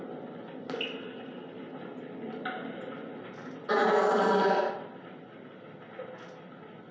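Spirit box sweeping through radio stations: steady static chopped by abrupt jumps, with a louder, voice-like fragment for about a second near the middle.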